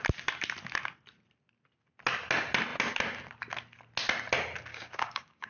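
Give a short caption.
Kinder Joy eggs' plastic shells and foil seals handled and peeled close to the microphone: loud crinkling and crackling in about five bursts, each stopping suddenly before the next.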